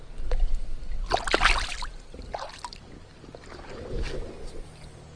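Water splashing about a second in as a small bass is dropped back into the creek, followed by lighter sloshing of creek water.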